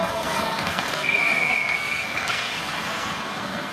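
A referee's whistle blown once, one steady high note lasting a little over a second, starting about a second in, over the noise of the rink with voices calling.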